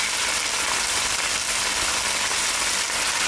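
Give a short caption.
Crushed garlic and black pepper sizzling steadily in hot fat in a nonstick wok, with a few short light knocks scattered through.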